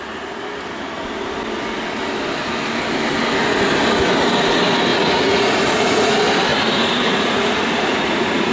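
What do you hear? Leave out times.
DB class 218 diesel-hydraulic locomotive hauling a train of double-deck coaches past at speed.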